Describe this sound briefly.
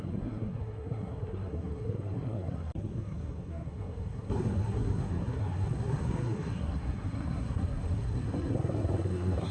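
Town street ambience.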